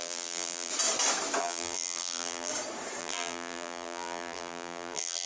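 Metal spoon clinking and scraping against a pan and cooking pot as fried green peas are scraped in: a handful of sharp clinks, then the loudest, a short scrape, about four and a half seconds in.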